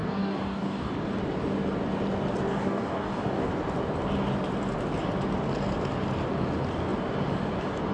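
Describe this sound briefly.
Steady ambient noise of a large station concourse.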